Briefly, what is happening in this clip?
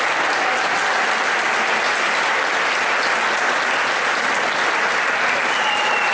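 Audience applauding steadily in a concert hall, the clapping continuous at an even level.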